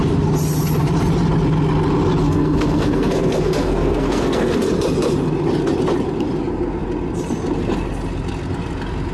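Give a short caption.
Alstom Class M9 diesel-electric locomotive running light, its engine a steady drone.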